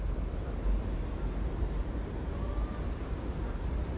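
Steady rushing noise of wind buffeting the microphone over the flowing river below, with a heavy low rumble and no distinct events.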